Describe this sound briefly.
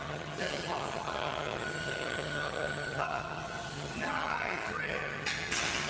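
Indistinct voices throughout.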